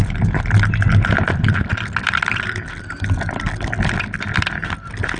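Steel roller coaster in motion, heard from a rider's camera: wind rushing over the microphone and the train rattling and clattering on the track, with a steady high whine underneath. It cuts off suddenly near the end.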